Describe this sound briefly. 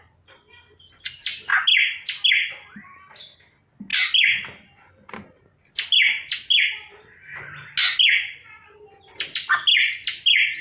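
Racket-tailed drongo (srigunting krantil) calling over and over.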